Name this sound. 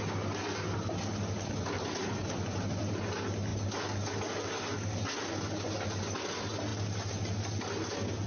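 track-laying machine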